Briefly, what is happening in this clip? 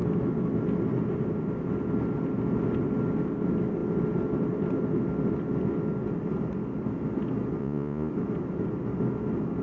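Airbus A330-300 jet engines at takeoff thrust, heard from inside the cabin as a loud, steady roar with a low hum.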